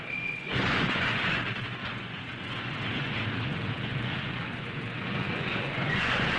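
Rumble of a deep underwater nuclear explosion: a loud, noisy rumble that starts suddenly about half a second in and grows louder near the end.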